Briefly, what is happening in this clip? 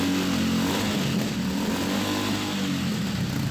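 Motorcycle engine running at high revs through a Disarsz aftermarket exhaust.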